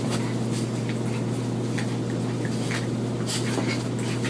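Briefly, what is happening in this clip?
Small dogs play-wrestling on carpet: faint scuffling and scratching of paws and bodies, broken by short sharp clicks.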